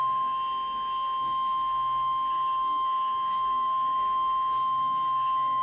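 NOAA Weather Radio's 1050 Hz warning alarm tone: a single steady high tone signalling an Emergency Alert System warning, which stops abruptly at the end.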